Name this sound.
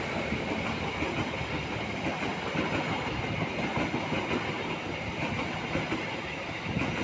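train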